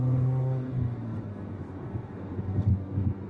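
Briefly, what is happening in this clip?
Mitsubishi Lancer's four-cylinder engine accelerating hard through a manual gearbox, heard from inside the cabin.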